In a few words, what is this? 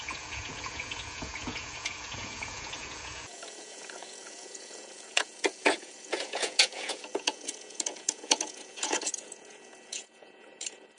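utensils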